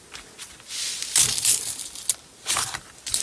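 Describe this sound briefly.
Hands pressing and squeezing a large mass of black slime, making dense, irregular wet clicks, pops and squelches as air pockets burst.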